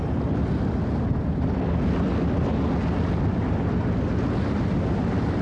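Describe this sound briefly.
Rough sea rushing and breaking around a boat under way, with wind buffeting the microphone and the steady drone of the boat's engine underneath.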